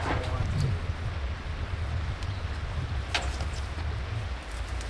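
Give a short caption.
Dry wood knocking, cracking and scraping as sticks and branches are pulled from a pile of dead timber and gathered for firewood.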